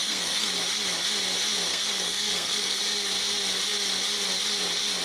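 Personal blender's motor running steadily, blending a milk smoothie of apple, banana and oats, with a humming tone that wavers slightly in pitch. It stops abruptly near the end.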